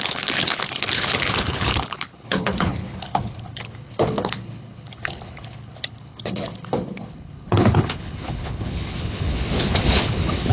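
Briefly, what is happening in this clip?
Galley cooking sounds.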